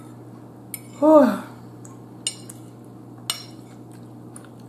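A metal fork clinks and scrapes against a dinner plate several times. About a second in comes a short, falling "mmm" of enjoyment as she eats.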